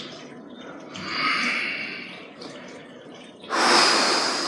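A man breathing hard through nose or mouth while stretching on his back: a softer breath about a second in, then a louder breath that starts suddenly near the end.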